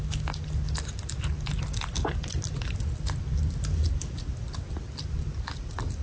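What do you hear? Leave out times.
A kitten eating soft wet cat food: a steady run of quick, wet smacking and chewing clicks.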